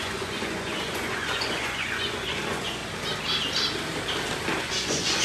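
Small aviary birds giving scattered short chirps, with wing flaps as doves are let out of a wooden carrier cage.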